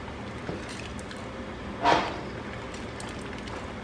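Metal ladle scooping soup from a bubbling stockpot and pouring broth into a ceramic bowl, over the steady noise of the simmering pot, with a brief louder splash about halfway through.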